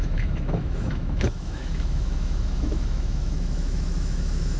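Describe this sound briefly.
Grain truck engine running, heard from inside the cab.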